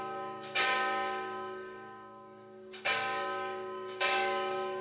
Sound effects > Other
Greek Orthodox Church bell 7am call to morning service
Recorded 20 meters away from Our Lady Evangelistria of Tinos belfry. The hammer action can be heard before each strike. Recorded using the Zoom H2essential recorder.
mass, religious, Greek, religion, call, church, Orthodox, bells, prayer